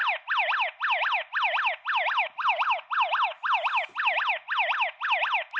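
ENKLOV Wi-Fi alarm hub's built-in siren sounding after the zone-one door contact sensor is tripped: a loud, repeating falling whoop, about two sweeps a second.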